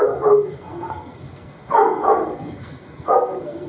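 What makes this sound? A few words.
dog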